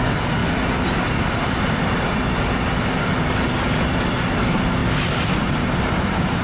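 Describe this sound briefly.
Wagons of a long intermodal freight train, loaded with swap bodies and tank containers, rolling past: a steady rumble of steel wheels on rail with a held low tone, broken by occasional sharp clicks.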